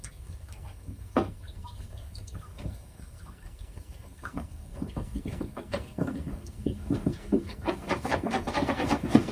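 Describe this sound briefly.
Boris Brown hen settled in a straw-lined nest box, with rustling and crackling of the nesting straw coming in several bursts, and a few faint soft low calls between them.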